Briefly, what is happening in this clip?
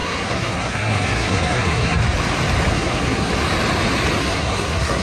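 Surf washing onto a beach with a steady hiss, and wind buffeting the microphone with a low rumble.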